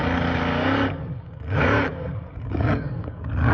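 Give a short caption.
Modified tractor-pulling tractor's racing engine at full throttle.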